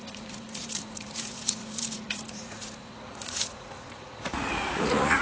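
Light crinkling and tapping as a kitten paws at a hanging plastic bag and cable, with scattered sharp clicks over a steady low hum. Near the end it gives way suddenly to louder high, gliding kitten mews.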